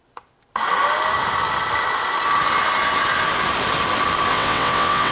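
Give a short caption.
A few light knocks.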